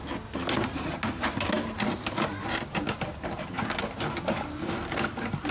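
Scissors cutting through a large plastic bottle: irregular sharp snips and crackling of the stiff plastic as it is cut and turned.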